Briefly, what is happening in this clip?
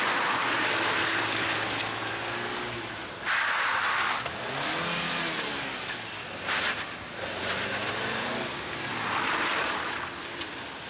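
A small hatchback's petrol engine revving up and down as the car is thrown around a cone slalom on tarmac, with three loud bursts of tyre squeal as it slides through the tight turns.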